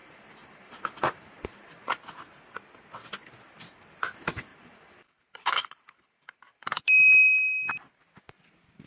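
Small metallic clicks and taps as the case and movement parts of a vintage Seiko watch are handled and dismantled with fingers and tools. About three-quarters of the way through comes a single bright metallic ding that rings for just under a second, the loudest sound here.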